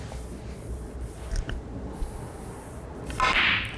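A snooker cue strikes the cue ball with a sharp click about three and a half seconds in. A short rush of sound follows it. Before the shot there are only a few faint clicks in a quiet room.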